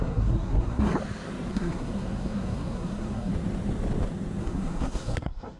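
Wind buffeting the microphone over the wash of the sea along a ship's side; it eases near the end.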